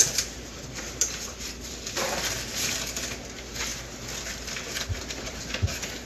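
Pot of chicken broth boiling on the stove, bubbling with soft, irregular pops.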